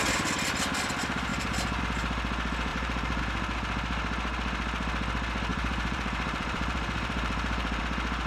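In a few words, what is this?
sawmill engine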